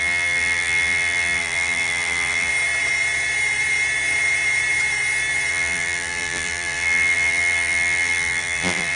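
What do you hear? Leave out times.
Industrial sewing machine running.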